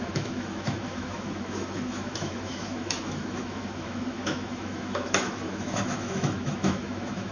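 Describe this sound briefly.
Irregular light clicks and taps of an Azio Retro Classic keyboard's parts being handled and worked at during disassembly.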